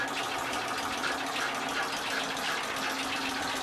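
Rotary tablet press running while it compresses powder into slugs: a steady machine hum with a rapid, even clatter.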